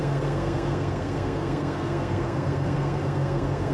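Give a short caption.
A car driving along a road: steady engine and tyre noise with a low hum.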